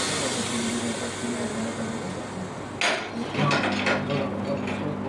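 Pneumatic shoe-sole press hissing with compressed air, the hiss fading steadily over about three seconds. Then a sharp click and a few light metallic knocks and rattles as the press is worked.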